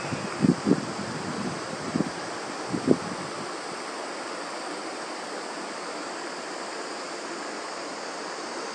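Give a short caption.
Steady rushing of a mountain stream.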